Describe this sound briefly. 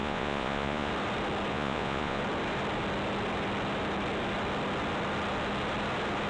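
Model airplane's motor and propeller running steadily in flight, heard loud through the plane's onboard camera microphone, one unchanging low tone over a dense rush of noise.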